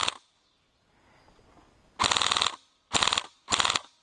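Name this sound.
airsoft rifle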